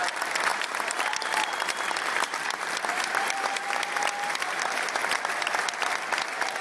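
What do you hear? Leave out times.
Large audience applauding: a dense, steady wash of many hands clapping.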